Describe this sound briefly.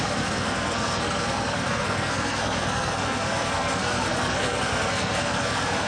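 Diesel engine of a round baler-wrapper running steadily under load, with the baler's feed conveyor and rollers running.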